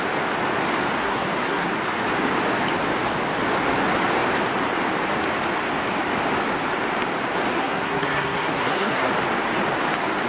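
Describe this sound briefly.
Steady rushing of fast, turbulent river rapids, an even wash of water noise with no breaks.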